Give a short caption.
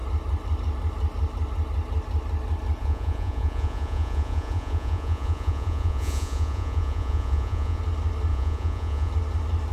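Diesel engine of an SRT CSY-class diesel-electric locomotive idling steadily with a deep, even throb.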